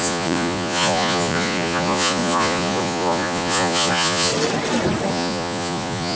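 A scattering of short, sharp clicks and ticks over a faint steady outdoor hiss, a few near the start and a small cluster past the middle.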